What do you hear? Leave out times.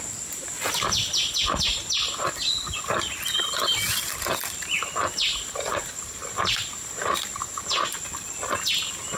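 Sumatran rhino chewing leaves.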